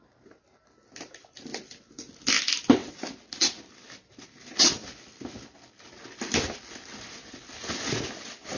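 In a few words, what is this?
gift wrapping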